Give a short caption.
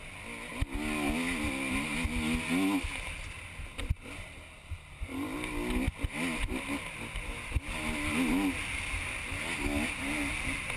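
Honda enduro motorcycle engine revving hard and dropping off again and again as the rider accelerates, shifts and brakes along the trail, heard from a helmet-mounted camera with wind rush and sharp knocks from bumps.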